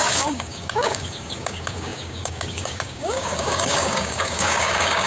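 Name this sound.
RC car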